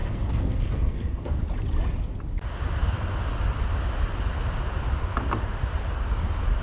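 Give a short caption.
Wind buffeting the microphone over sea water, a steady low rumble with the wash of water beneath it and a couple of faint ticks.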